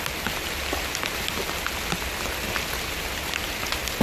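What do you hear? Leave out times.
Scattered sharp wooden knocks and clicks as logs are handled.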